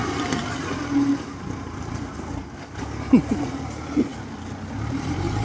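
Engine of a tracked crawler rice carrier running as it drives off loaded with rice sacks. The engine note drops away in the middle and another grows louder near the end, with two brief falling chirps about halfway through.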